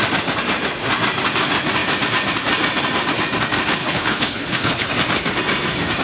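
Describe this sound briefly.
Freight cars of a manifest train rolling past and banging over railroad diamond crossings: a loud, continuous, rapid clatter of wheel impacts.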